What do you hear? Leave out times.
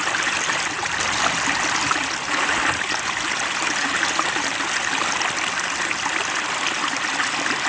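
Steady trickling, splashing stream water, with no birdsong over it.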